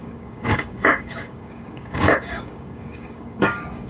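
Chef's knife chopping fresh ginger on a wooden cutting board: four or five separate knocks of the blade on the board, irregularly spaced, the second the loudest.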